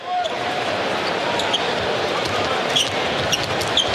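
Live basketball game sound: steady arena crowd noise with sneakers squeaking on the hardwood court several times and a basketball being dribbled. It fades in from silence at the start.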